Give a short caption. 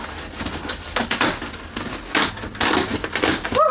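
Cardboard shipping box being torn open by hand: packing tape ripping and cardboard flaps crackling in several irregular bursts.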